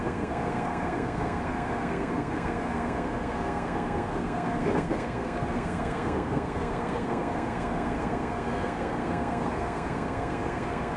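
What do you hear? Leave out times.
JR 205-600 series electric multiple unit running at speed between stations, heard from inside the car: a steady rumble of wheels on rail.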